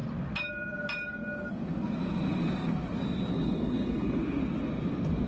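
Light-rail tram sounding its bell twice, about half a second apart, in greeting from the driver; each strike rings on briefly. The tram then runs past close by with a steady noise of wheels on rails and a thin high whine, growing louder.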